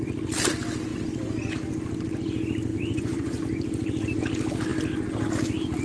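An engine running steadily with a low, pulsing drone, with short high chirps over it and one sharp knock about half a second in.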